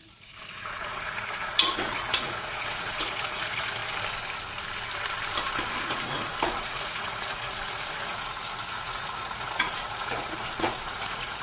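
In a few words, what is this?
frying pan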